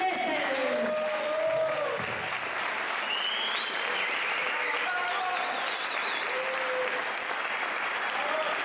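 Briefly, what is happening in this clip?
Audience applauding steadily.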